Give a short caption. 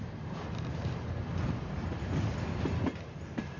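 Freight train wagons rolling past at close range: a steady low rumble of wheels on rail, with scattered clicks and knocks as the wheels pass.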